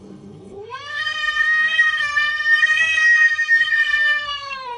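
One long, drawn-out animal call from a pet: it rises in pitch about a second in, holds steady for about four seconds, then sinks in pitch near the end.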